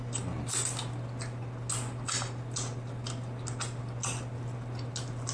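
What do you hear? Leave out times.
Close-up wet mouth sounds of eating with the fingers: lip smacks, chewing and sucking seafood-boil sauce off the fingertips, coming as an irregular run of sharp little clicks. A steady low hum lies underneath.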